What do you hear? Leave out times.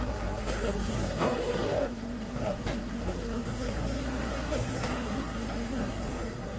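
Manitou TLB 844S backhoe loader's diesel engine running steadily under load while its front bucket works a pile of soil, with a few short clanks.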